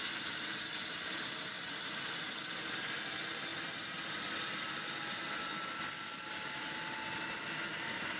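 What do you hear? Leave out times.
Airbus H145 helicopter running on the ground with its twin turboshaft engines and main rotor turning: a steady turbine whine and rotor noise.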